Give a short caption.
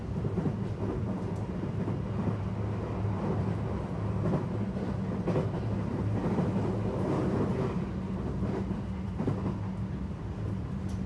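JR West 321-series electric multiple unit running along the line, heard from inside the car: a steady low rumble with now and then a click of the wheels over a rail joint.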